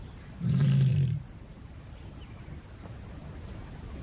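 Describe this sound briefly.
Lioness in heat calling to attract males.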